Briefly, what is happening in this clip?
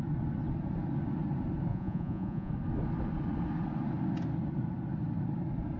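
Steady low rumble of wind buffeting the microphone.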